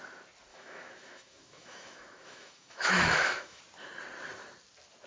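A woman breathing while she exercises, with one louder, breathy exhale about three seconds in and faint soft sounds around it.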